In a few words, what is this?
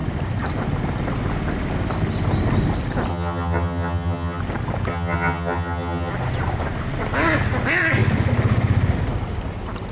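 cast net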